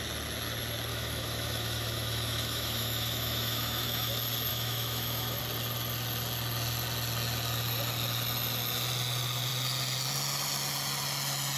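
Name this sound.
tractor engine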